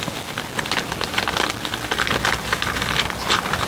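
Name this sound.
paper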